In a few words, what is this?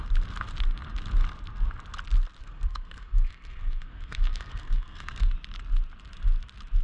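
footsteps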